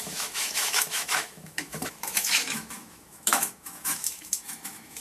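Metal soil blocker being worked into damp soil-block mix in a plastic tub: irregular gritty scraping and rustling of soil against the metal, with a few sharp metallic clicks, the loudest just before the end as the blocker is set on a tray to push out the blocks.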